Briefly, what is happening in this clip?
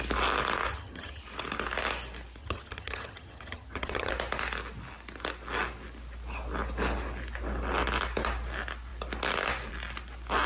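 Close-up chewing of a mouthful of crunchy white food: a run of soft, irregular crisp crunches, a few louder than the rest.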